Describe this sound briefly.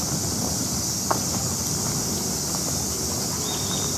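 A steady, high-pitched chorus of insects, with a few faint ticks.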